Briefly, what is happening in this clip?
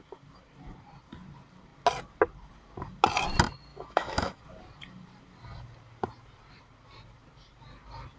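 A metal spoon clinking and scraping against a ceramic plate while eating.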